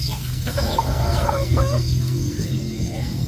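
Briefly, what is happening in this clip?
Chickens calling nearby.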